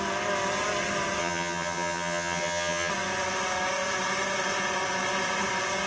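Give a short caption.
DJI Phantom 3 Professional quadcopter hovering, its four electric motors and propellers giving a steady, many-pitched whine.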